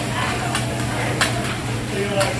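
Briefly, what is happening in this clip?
Metal spatula clicking and scraping against a steel hibachi griddle as egg fried rice is chopped and turned, with the rice sizzling.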